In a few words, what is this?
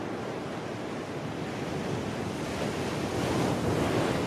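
ocean waves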